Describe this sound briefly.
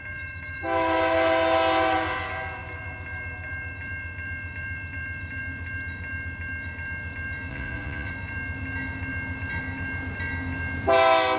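Diesel freight locomotive air horns sounding a series of blasts as the trains approach and pass: two long blasts.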